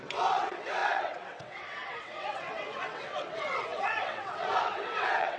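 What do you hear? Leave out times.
Live football-ground sound: men's shouts and calls from the pitch and a sparse crowd of spectators, heard throughout.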